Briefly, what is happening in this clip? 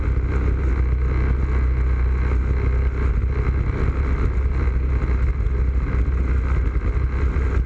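ATV engine running steadily under way, heard close up from a camera on its front rack.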